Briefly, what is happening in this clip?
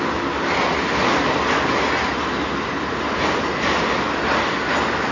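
Freight train led by several diesel-electric locomotives pulling slowly forward, the engines working under load with a steady noise of wheels rolling on the rails.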